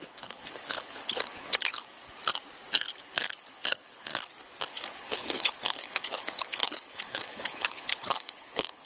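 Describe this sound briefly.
Eating sounds: chewing and crunching field crab close to the microphone, with many sharp clicks of metal spoons on ceramic plates.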